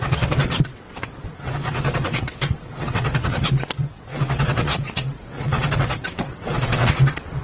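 A cleaver chopping rapidly through radish onto a cutting board: fast runs of knife strikes in repeated bursts about a second long, with short pauses between.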